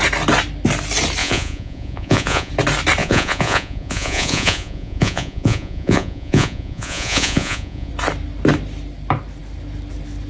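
A spoon stirring dry flour and cocoa powder in a plastic bowl: scraping swishes mixed with irregular knocks of the spoon against the bowl, stopping about eight and a half seconds in.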